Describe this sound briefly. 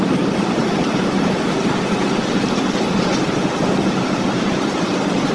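Steady drone of heavy port machinery: an even rush of noise with a faint low hum that holds level throughout.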